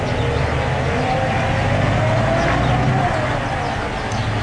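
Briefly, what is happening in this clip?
Volvo 780 semi-truck with a loaded curtain-side trailer moving slowly past, its diesel engine running with a low steady drone.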